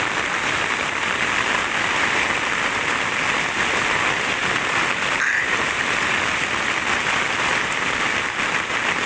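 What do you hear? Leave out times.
Heavy rain pouring down in a steady, dense hiss on a paved lane, plants and roofs.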